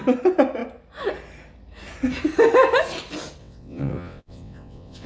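A woman laughing: a loud burst right at the start and a second burst of laughter about two seconds later.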